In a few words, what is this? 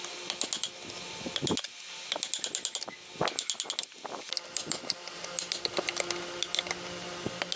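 chisel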